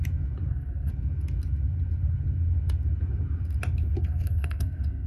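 An X-Acto knife trimming and scraping the edge of a small white plastic sensor case, making scattered small clicks and ticks. A low steady hum runs underneath.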